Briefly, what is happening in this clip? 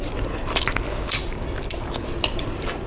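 Close-miked eating: rice mixed with curry by hand on a steel plate and chewed, with many short wet clicks and smacks.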